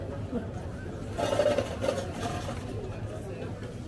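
Indistinct voices of people talking at a coffee stall counter, over steady outdoor street background noise, with a brief louder burst of sound about one and a half seconds in.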